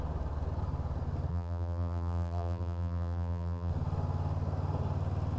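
Motorcycle engine running steadily under way, an even pulsing of its firing strokes with no change in revs.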